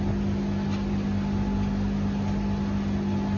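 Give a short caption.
Steady mechanical hum, one strong low tone with a faint regular pulsing underneath, unchanging in level.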